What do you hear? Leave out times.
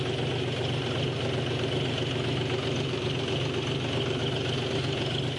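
John Deere tractor's diesel engine running steadily as the tractor drives through floodwater.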